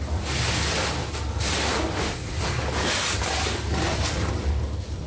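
Bubble wrap and polystyrene foam packing rustling and rubbing as a foam box is lifted out of a shipping carton, in several short bursts.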